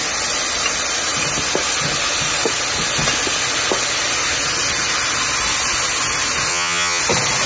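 Sliced leeks frying in a stainless steel pan with a steady sizzle, and a few light knocks as sliced mushrooms are scraped off a bowl into the pan with a wooden spatula.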